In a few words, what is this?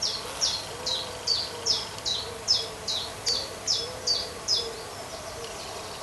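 bird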